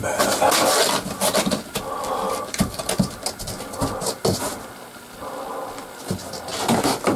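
Handling sounds of a vinyl-covered ceiling panel being pressed and pulled back from its wooden framing: a few sharp clicks and light knocks at the start, then scattered faint scrapes and ticks, with more clicks near the end.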